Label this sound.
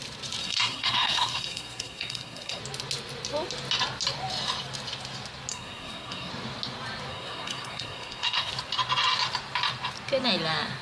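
frying food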